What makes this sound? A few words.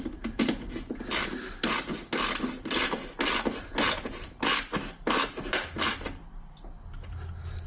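ratchet wrench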